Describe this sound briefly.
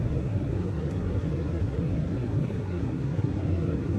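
Steady low drone of a jet airliner's cabin in flight: engine and airflow noise through the fuselage.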